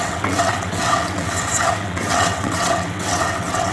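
A wooden spatula stirring and scraping puffed lotus seeds (makhana) around a non-stick frying pan as they fry in ghee, in regular strokes about two to three a second, over a steady low hum.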